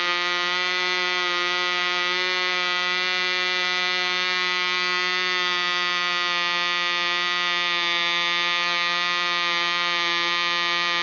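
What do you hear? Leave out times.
SAM 35 special-edition 0.5 cc two-stroke model diesel engine running steadily at about 10,000 rpm, a high, even buzz that holds one pitch. The brand-new engine is on its first run, with its mixture backed off slightly rich.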